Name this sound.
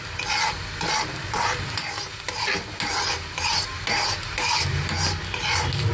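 stirring spoon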